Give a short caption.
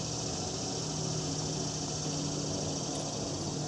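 Steady outdoor ambience: an even, high-pitched insect chorus, over a faint low, steady hum.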